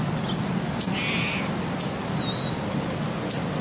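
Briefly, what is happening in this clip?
Birds chirping and singing: many short, sharp high chirps.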